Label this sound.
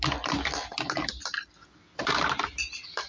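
plastic toys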